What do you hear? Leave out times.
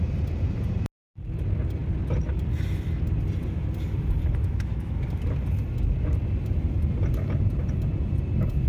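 Steady low road and engine rumble heard from inside a moving vehicle.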